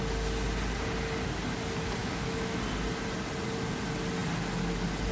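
Steady fan-like machine hum and hiss, with a low rumble and one held mid-pitched tone.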